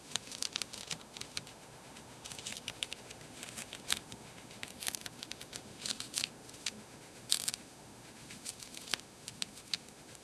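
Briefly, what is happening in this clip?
A two-month-old guinea pig biting and chewing a leaf of lettuce close up: quick, irregular crisp crunches and tearing of the leaf.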